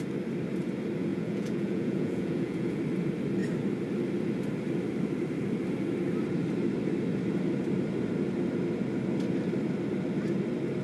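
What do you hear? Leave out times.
Airliner cabin noise heard from a window seat: a steady low rumble of engines and airflow during the descent.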